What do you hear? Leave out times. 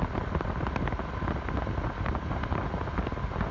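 Steady wind rumble on the microphone of a moving motorbike, mixed with its engine and road noise.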